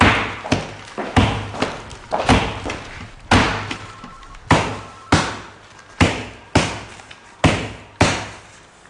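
A rubber stamp striking papers on a wooden desk, over and over: about a dozen sharp thuds at an uneven pace, each with a short ringing tail.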